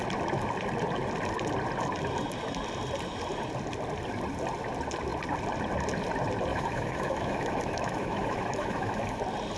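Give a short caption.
Muffled underwater noise picked up by a GoPro in its waterproof housing while scuba diving, with a scuba diver's regulator breathing.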